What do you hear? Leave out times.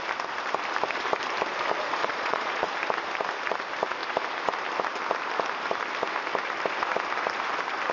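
Audience applauding: a large crowd clapping steadily and densely.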